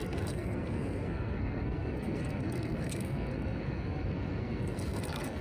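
Steady wind noise on the microphone over beach surf, heaviest in the lows. A few faint short wet ticks come through, one near the start, one mid-way and one near the end, where dripped sand slurry lands on the castle's spires.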